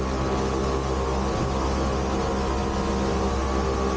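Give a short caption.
Motorboat engine running steadily at speed, with the rush of water spraying off the hull.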